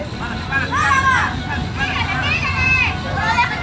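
Several high-pitched shouted calls between players on a youth football pitch, heard over a steady outdoor noise bed.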